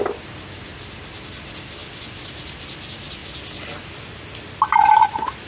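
Paintbrush laying wet ink onto a paper card: faint soft strokes. Near the end comes a short ringing clink.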